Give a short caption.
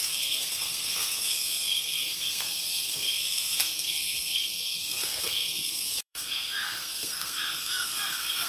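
Steady, faint chorus of insects droning in the forest, with scattered soft snaps, rustles and knocks as leafy branches are cut and laid down.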